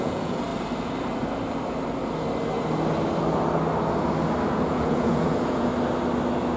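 Diesel engine of a truck-mounted crane running steadily while it lowers a concrete tetrapod onto a barge, with a low engine note that steps up in pitch about halfway through.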